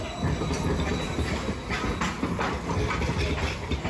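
Hiroshima Electric Railway Green Mover low-floor tram passing close by: a steady low rumble of the car with a run of sharp clacks as its wheels cross the points and rail joints, more of them in the second half.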